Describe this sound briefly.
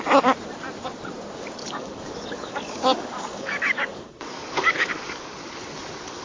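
Ruff (Calidris pugnax) giving short calls in several quick clusters.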